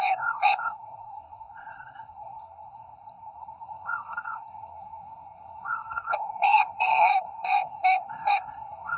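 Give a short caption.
Male spotted dove (tekukur) giving its cooing 'kuk-3' call, a lure call for hunting.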